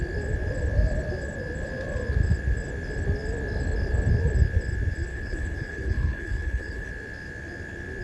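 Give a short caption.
Night insects calling, a steady high whine with fast, even pulsing, over a louder low, uneven rumble that swells and fades.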